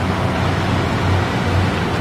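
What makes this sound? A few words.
vehicle engine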